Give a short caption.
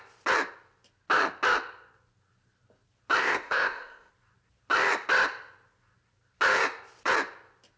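Birds calling in several separate takes: a run of sharp clicks.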